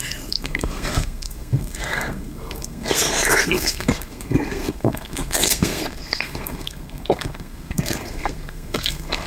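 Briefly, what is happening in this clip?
Close-miked mouth sounds of eating saucy pasta noodles.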